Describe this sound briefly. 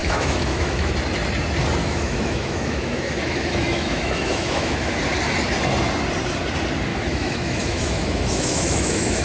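Freight train rolling past.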